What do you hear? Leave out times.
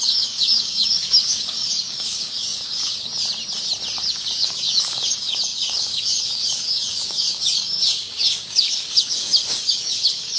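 A large flock of one-day-old Golden Misri chicks peeping nonstop, countless short, high, downward-sliding peeps overlapping into one steady chorus.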